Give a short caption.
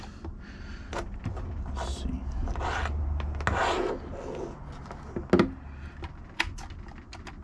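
Clicks and rubbing as fingers work the push-button panel of a Hamilton Beach blender.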